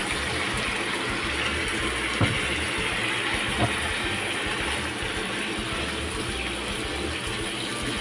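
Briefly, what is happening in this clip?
Bitter melon and beef strips sizzling in a hot nonstick frying pan while being stir-fried, with a few sharp knocks of the spatula against the pan.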